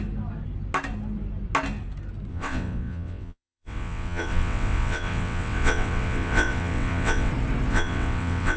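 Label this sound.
fork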